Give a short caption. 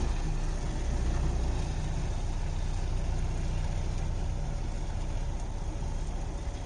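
Semi truck's diesel engine running steadily, heard from inside the cab.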